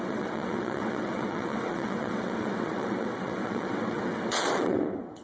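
A single shot from a .50 Action Express Desert Eagle pistol about four seconds in: one sharp crack with a brief ringing tail. Before it, a steady hiss.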